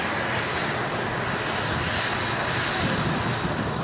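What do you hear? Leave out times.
Military transport helicopter's turbine engines running steadily, a loud continuous rush with a high whine over it, with crowd voices underneath.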